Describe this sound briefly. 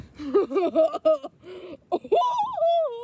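Boys' laughter in short choppy bursts while they wrestle.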